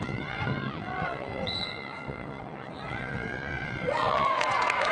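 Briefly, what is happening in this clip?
Several voices shouting and calling out over one another during play in a women's lacrosse game.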